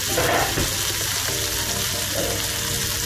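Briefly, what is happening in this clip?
Sliced onions frying in olive oil and butter in a pan with the flame turned up to caramelize them: a steady sizzle.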